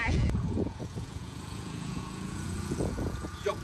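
A man's voice trails off in the first half second, ending in a click. A steady low engine hum from a motor vehicle follows, with a few brief voices near the end.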